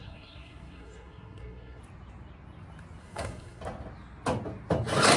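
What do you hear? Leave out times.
Cordless drill driving screws into a dryer's sheet-metal top panel in short bursts.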